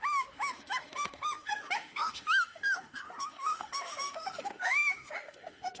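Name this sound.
puppy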